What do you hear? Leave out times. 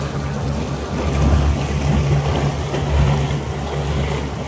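A motor cruiser under way: the engine running as a steady low drone under the rush of the churning wake and wind buffeting the microphone.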